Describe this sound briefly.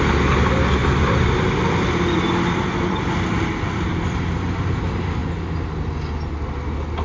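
Heavy earthmoving machinery's diesel engine running under load.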